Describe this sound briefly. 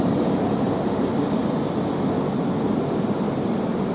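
E2 series Shinkansen pulling into the platform and slowing to a stop: a steady rush of wheels and running gear, with a whine that falls slowly in pitch as it brakes.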